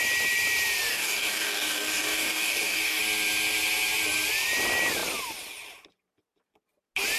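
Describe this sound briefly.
Bench spindle sander running steadily with an even hum while the edge of a wooden cutting board is pressed against its sanding drum.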